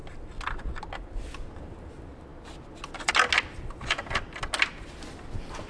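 Light clicking and rattling of plastic and metal parts in an engine bay as the new camshaft position sensor's wire is fished back through, with a denser burst of clicks about three and a half seconds in.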